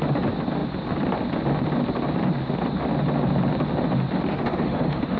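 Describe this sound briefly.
Steady rain: a dense, even patter of drops with a low rumble underneath.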